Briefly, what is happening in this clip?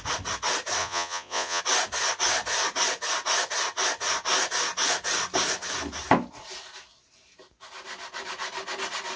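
Hand sanding block rubbed back and forth on balsa wood in quick, rhythmic strokes, sanding the hatch flush.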